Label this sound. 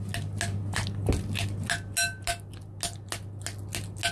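utensil on plate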